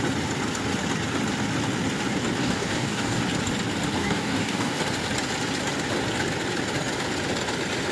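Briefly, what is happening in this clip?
Kubota 105 rice combine harvester running steadily under load, engine and cutting machinery going together.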